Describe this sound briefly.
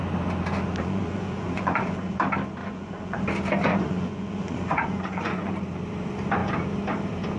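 A John Deere 200LC hydraulic excavator's diesel engine running steadily.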